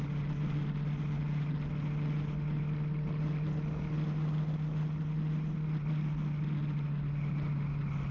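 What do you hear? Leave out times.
Sport motorcycle engine running at a steady cruise, with wind rushing over the bike-mounted microphone.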